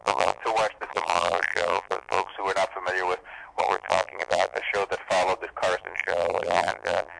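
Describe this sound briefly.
Speech only: men talking in a radio interview.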